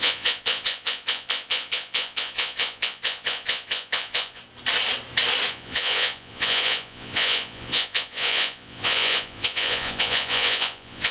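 Chipping hammer rapidly striking steel plate to knock flux-core slag off a freshly laid root weld, about five quick strikes a second, then longer back-and-forth scraping strokes across the weld at about two a second.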